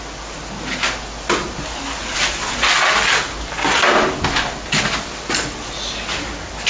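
Short rubbing and scrubbing strokes against a wall surface: a few light strokes, then two louder, longer ones about two and a half and three and a half seconds in.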